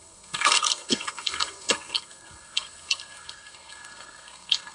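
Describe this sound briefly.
A few sharp knocks as a fishing rod is handled.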